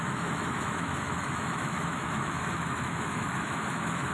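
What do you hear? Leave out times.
John Deere 5310 tractor-mounted maize harvester working through dry maize: the tractor's diesel engine and the harvester's machinery run steadily and loudly.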